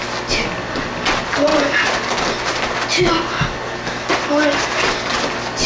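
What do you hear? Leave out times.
Jogging footsteps thudding on a carpeted floor, with a few heavier thumps, under a child's voice talking off and on.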